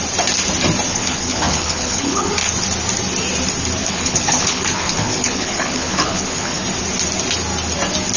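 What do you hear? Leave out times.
Grated coconut and coconut pieces sizzling in ghee in a wok, with scattered crackles.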